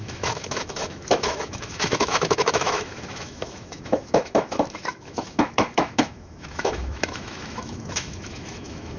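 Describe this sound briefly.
Scattered knocks and taps from hand work with bricks and mortar in a flooded pit.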